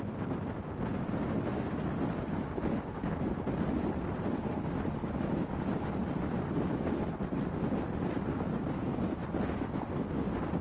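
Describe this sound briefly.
Wind rushing over a microphone held out of the window of an HST (InterCity 125) train running at speed, mixed with the steady rumble of the train on the rails.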